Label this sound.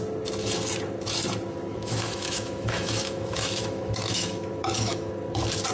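knife on board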